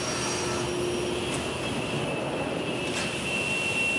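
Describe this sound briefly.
Steady whir of running woodworking machinery, a high whine over a lower hum.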